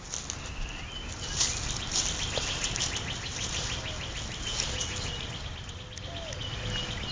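A small dog rustling and crunching through grass and dry fallen leaves, with birds chirping in the background.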